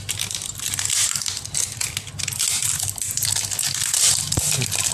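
Clear plastic film crinkling and crackling irregularly as it is peeled and handled over a smartphone's battery, with one sharp knock near the end.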